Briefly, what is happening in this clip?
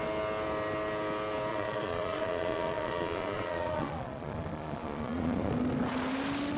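A homemade jet boat's 1100cc, 120 hp jet ski engine runs at high, steady revs driving the water jet.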